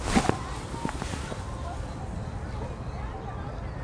Horniman Museum and Gardens - Fetch with a Dog Called Charlie
I went out to the Horniman Museum and Gardens - home to a 'sound garden' full of instruments for children (and many adults) to play on - to make a simple ambient recording. However, I met a little dog who I made the mistake of throwing a ball for just once, after which he wouldn't leave me alone to record and kept bringing the ball back to me rather than his owner, Sue. We had a lovely time.